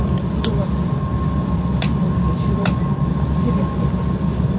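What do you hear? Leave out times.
Steady low hum of a stationary electric commuter train at a platform, with a faint steady high tone.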